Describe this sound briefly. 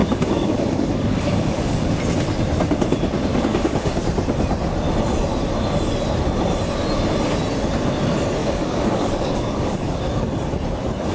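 Intermodal freight cars, trailers on flatcars and double-stacked containers in well cars, rolling past close by. The wheels rumble steadily on the rail with a clickety-clack over the joints, and faint wheel squeal comes and goes.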